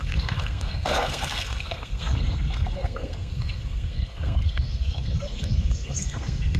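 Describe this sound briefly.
River water sloshing and splashing at the bank as a fish swirls at the surface.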